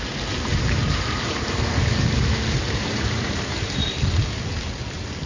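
Old water poured out of a plastic water lily tub in a steady gush, splashing onto the soil below. The pour tails off at the very end.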